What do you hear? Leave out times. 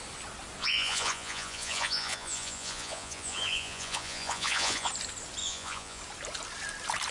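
Birds chirping and calling in short, scattered notes, some sliding down in pitch, over a steady background of outdoor noise. A few brief louder sounds stand out among them.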